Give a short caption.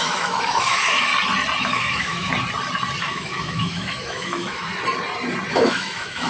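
Marinated chicken sizzling in hot oil in a steel pot.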